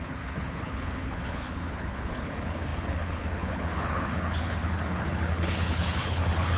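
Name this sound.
vehicle engine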